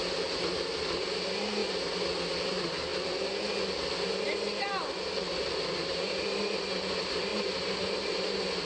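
NutriBullet personal blender motor running steadily at full speed, grinding a thick load of frozen banana, blueberries and almond milk. The bananas are still too frozen, so the blend takes a long time to come smooth.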